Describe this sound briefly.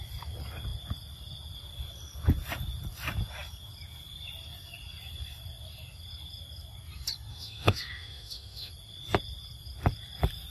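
Insects droning steadily at one high pitch.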